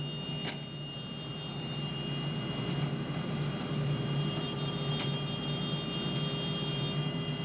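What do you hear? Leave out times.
Fire engine's engine running steadily at a constant pitch, driving the pump that supplies the hose line.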